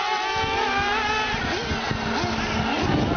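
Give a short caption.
Several nitro-powered 1/8-scale R/C trucks and buggies racing, their small two-stroke glow engines whining and rising and falling in pitch as they rev and back off.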